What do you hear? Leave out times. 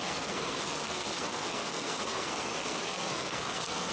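Steady rain falling on tree leaves, an even, continuous hiss of drops that does not change.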